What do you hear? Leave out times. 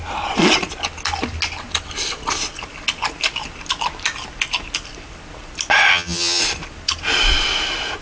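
A person eating ramen noodles close to the microphone: wet chewing and lip-smacking clicks throughout, broken by several longer noisy slurps.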